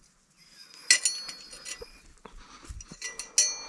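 Metal fishing tackle clinking while rods are set up: two flurries of sharp clinks with a brief bright ring, about a second in and again near three seconds, with a few dull knocks of handling between them.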